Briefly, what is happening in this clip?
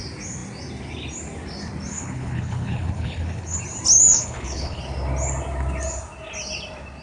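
Many birds chirping and calling in short, repeated notes over a low rumble.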